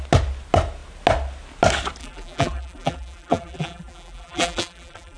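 Dry cedar being chopped with a hatchet to shape a bow-drill spindle: a quick run of about a dozen sharp wooden chops, a little more than two a second, the later ones lighter.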